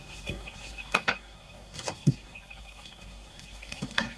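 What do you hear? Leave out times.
A few sharp knocks and rustles as clothes are handled and folded on a wooden chest.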